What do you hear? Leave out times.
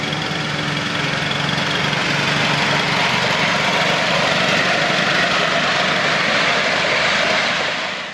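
A miniature steam locomotive hauling riders on a raised track runs towards and past, its running noise growing louder.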